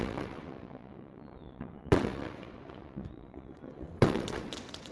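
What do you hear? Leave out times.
Fireworks going off: a long run of sharp bangs from shells bursting.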